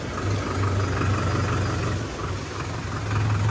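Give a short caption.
Powertrac tractor's diesel engine running steadily under way.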